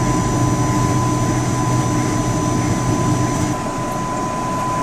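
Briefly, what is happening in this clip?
Short-cut pasta production line machinery running.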